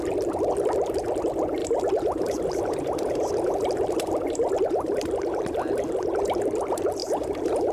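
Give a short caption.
Steady, dense bubbling like water at a rolling boil, many small rising pops packed together, with faint light ticks above it. It serves as the audible cover track over which the subliminal affirmations are meant to go unheard.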